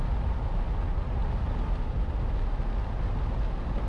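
Steady wind and road noise of a vehicle driving at highway speed, dominated by a deep rumble of wind buffeting the microphone.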